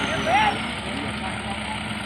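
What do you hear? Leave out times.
Off-road pickup's diesel engine held at high revs under heavy load, grinding through a mud pit and pouring black smoke.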